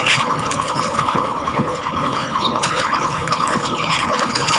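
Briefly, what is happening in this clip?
Irregular crinkling and crackling of a foil-lined plastic wrapper being crumpled and pulled open by hand, over a steady background hum.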